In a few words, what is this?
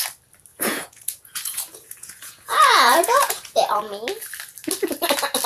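child voice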